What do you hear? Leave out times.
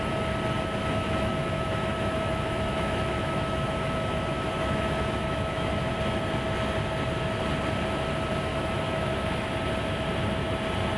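Helicopter engine and rotor noise heard inside the cabin in flight: a loud, steady rumble with a constant high whine over it.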